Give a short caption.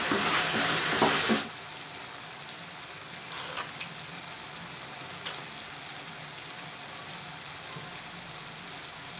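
Chopped brinjal, raw mango, onion and tomato sizzling in hot oil in a pan, with a wooden spatula stirring and scraping through them.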